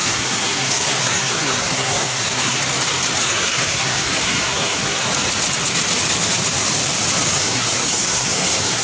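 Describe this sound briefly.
Panesar TMC 800 tractor-driven mini combine harvester at work: the tractor engine and the harvester's threshing mechanism run steadily under load.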